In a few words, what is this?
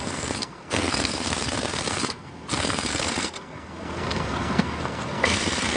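impact wrench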